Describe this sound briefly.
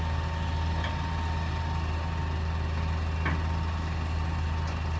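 Diesel engine of a Hitachi EX200 excavator running steadily.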